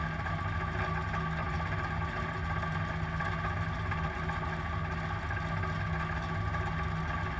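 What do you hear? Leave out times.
Dirt-track race car's V8 engine heard from inside the cockpit, idling steadily while the car sits still.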